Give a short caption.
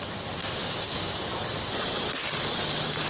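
Rustling of sumac foliage and stems being handled, with several short sharp snaps or clicks as red sumac berry clusters are broken off and dropped into a metal colander.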